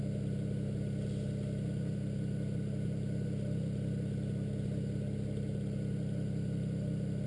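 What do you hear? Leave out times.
BMW 335i turbocharged straight-six idling steadily through catless downpipes, a low, even exhaust drone with no revving.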